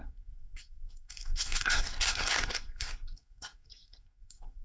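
A foil trading-card pack being torn open, with a crinkly ripping of the wrapper about one to two and a half seconds in, then light clicks and rustles of the cards being handled.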